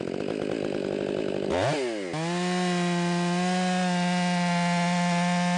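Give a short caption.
Fuel-injected two-stroke chainsaw bucking cherry logs into firewood.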